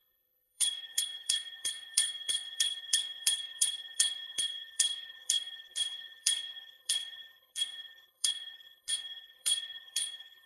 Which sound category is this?
Sound effects > Objects / House appliances